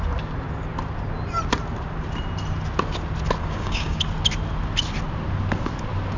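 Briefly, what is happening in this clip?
Tennis balls being struck and bouncing on a court: a dozen or so sharp knocks at uneven intervals, over a steady low hum.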